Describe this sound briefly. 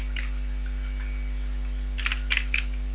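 Typing on a computer keyboard.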